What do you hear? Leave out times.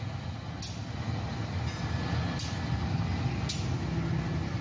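CC 201 diesel-electric locomotive running slowly past with its engine rumbling steadily, while it shunts a short train of ballast and freight wagons.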